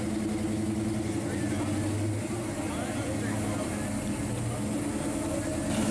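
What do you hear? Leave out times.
Classic muscle car and hot rod engines idling with a steady exhaust note.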